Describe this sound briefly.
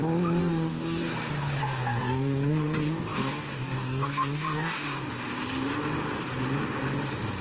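Fiat Cinquecento rally car engine driven hard, its note climbing and falling back again and again as it accelerates, shifts and lifts off through the turns.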